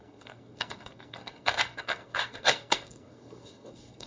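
Hard 3D-printed plastic parts clicking and scraping against each other as a freshly glued piece is pressed and fitted into place by hand: a run of irregular clicks, most of them between one and three seconds in.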